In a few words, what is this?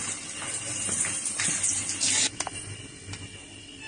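frying oil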